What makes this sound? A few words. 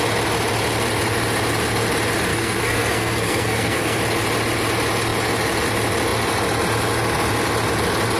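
fire engine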